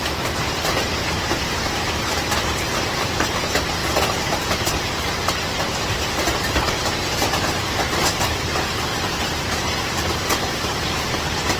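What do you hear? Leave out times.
Heavy rain falling steadily on a tent roof, heard from inside: a constant hiss scattered with many sharp drop ticks.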